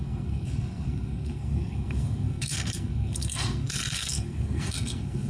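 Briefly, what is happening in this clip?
Loose LEGO pieces clattering as a hand rummages through a pile of them: a few light clicks.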